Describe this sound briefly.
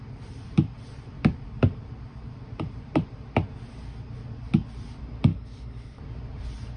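Apple Pencil tip tapping on an iPad's glass screen: about ten light, sharp taps at uneven intervals.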